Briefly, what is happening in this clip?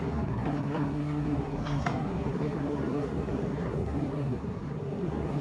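Komatsu hydraulic excavator's diesel engine running under load as it digs and swings soil into a dump truck.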